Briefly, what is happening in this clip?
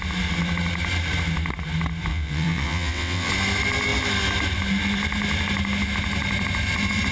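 Sport motorcycle engine at racing speed on track, heard from an onboard camera on the bike.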